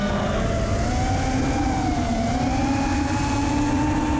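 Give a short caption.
FPV racing quadcopter's brushless motors and propellers whining.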